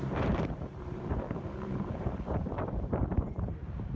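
Agusta A109 K2 twin-turbine helicopter flying away overhead after takeoff. Its steady engine tone fades out about a second in, leaving a rough rotor rumble mixed with wind buffeting the microphone.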